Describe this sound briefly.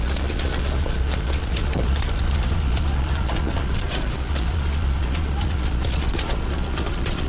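Diesel engine of a Thaco truck overloaded with acacia logs, pulling slowly and steadily under heavy load, a low rumble with scattered cracks and clicks.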